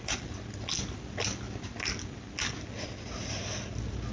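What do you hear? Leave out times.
A person chewing soft steamed momos with the mouth closed.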